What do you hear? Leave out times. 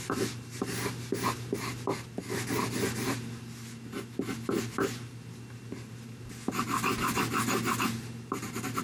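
Coloured pencil drawing on paper.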